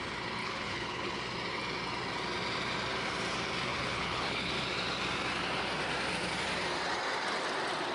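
A truck passing by: engine and road noise that builds slowly to its loudest about six seconds in, then begins to fade.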